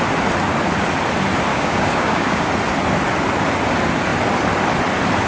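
Steady, even rushing noise with no distinct events, unchanging throughout.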